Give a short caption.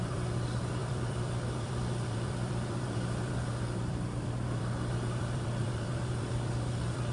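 Freight train of tank cars creeping past at walking pace, under a steady low engine-like drone that holds level throughout.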